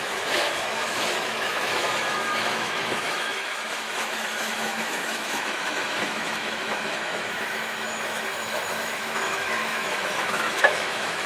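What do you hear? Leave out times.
Freight cars of a manifest train, covered hoppers and centerbeam flatcars, rolling past with their wheels clacking on the rails.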